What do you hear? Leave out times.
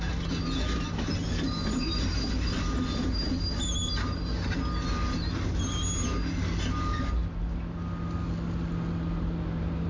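Excavator's diesel engine and hydraulics running under load, heard from inside the cab.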